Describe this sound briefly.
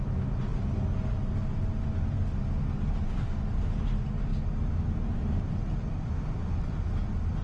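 Scania L94UB bus's rear-mounted five-cylinder diesel engine and drivetrain heard from inside the passenger cabin while driving: a steady low rumble with road noise and a whine that shifts in pitch.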